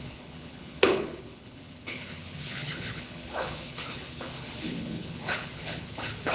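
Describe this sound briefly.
Metal ladle stirring and scraping a steel kadhai of onion, tomato and soya-chunk masala sizzling in oil, in repeated uneven strokes.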